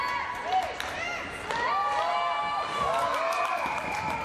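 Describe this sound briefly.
Youth ice hockey game in an arena: players and spectators calling and shouting, with sticks and puck clacking on the ice and thudding against the boards.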